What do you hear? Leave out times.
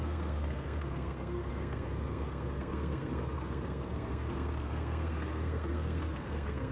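Small off-road buggy driving on a dirt road, heard from the driver's seat: a steady low engine drone under wind and road rumble.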